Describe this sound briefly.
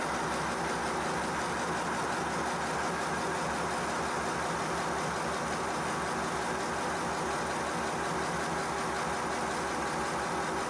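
5-inch gauge model GWR pannier tank locomotive running smoothly on compressed air on a rolling road.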